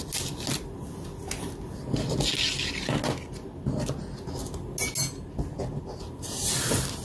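Light scattered clicks and taps of a thin metal cutting die and cardstock being handled on a craft mat, with a soft paper rustle about two and a half seconds in and again near the end, as die-cut pieces are freed from the die.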